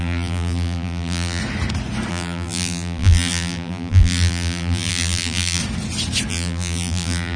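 Hands rubbing and smoothing kraft-paper envelopes flat against a cutting mat, pressing a wet-glued envelope into place: several dry papery swishing strokes, mostly in the second half, with two soft thumps about a second apart near the middle.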